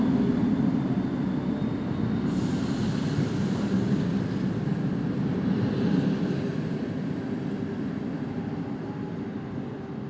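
A departing passenger train rolling past: the rear of a Czech class 754 'Nurek' diesel locomotive, then its coaches rumbling over the rails and slowly fading as the train pulls away. A brief high hiss comes about two and a half seconds in.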